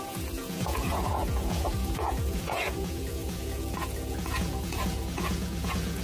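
Crab-lid fried rice sizzling on a flat griddle pan while a wooden spatula and a metal spoon stir and scrape it, with sharp scrapes and clicks of the utensils against the pan, the loudest about two seconds in.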